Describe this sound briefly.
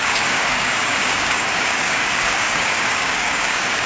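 Heavy tropical rain pouring down steadily, a dense even hiss of drops.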